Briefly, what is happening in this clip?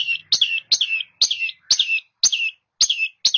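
Long-tailed shrike (pentet) singing.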